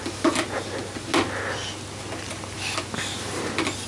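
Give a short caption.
Plastic rings of a Fisher-Price Rock-a-Stack stacking toy knocking against each other and the post as they are handled and stacked.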